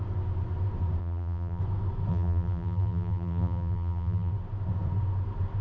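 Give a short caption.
CAF Urbos 100 tram running along street track: a steady low rumble of wheels on rail with a thin steady whine.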